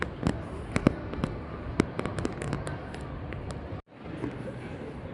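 A cluster of irregular sharp clicks and crackles close to the microphone, typical of rustling and handling noise, over the steady background noise of a large mall hall. The sound cuts out completely for a moment about three and a half seconds in.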